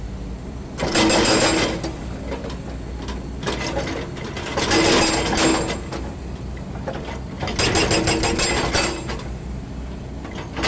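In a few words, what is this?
hydraulic breaker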